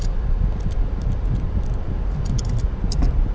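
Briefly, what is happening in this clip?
Typing on a computer keyboard: quick, irregular key clicks in short runs, over a steady low rumble.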